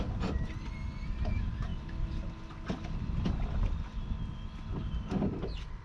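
Power-Pole shallow-water anchors being deployed from the boat: a faint mechanical whine over a steady low rumble, with a few small clicks.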